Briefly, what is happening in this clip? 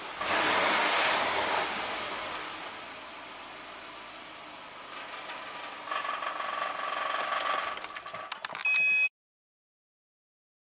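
2009 Subaru Forester.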